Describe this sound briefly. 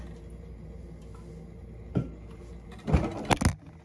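Handling noise close to the microphone: rubbing and scraping as things are moved about.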